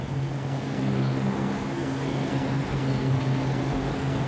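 Forging press machinery running with a steady low hum over a broad hiss, with no blows struck.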